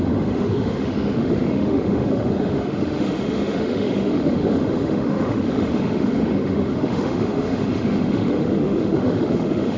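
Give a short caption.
Double-stack intermodal freight cars rolling past, with a steady wheel-on-rail rumble and clickety-clack.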